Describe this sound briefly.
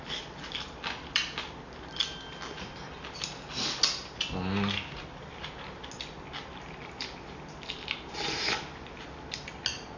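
Metal spoon and chopsticks clicking irregularly against a ceramic bowl and a plastic container lid while someone eats soup.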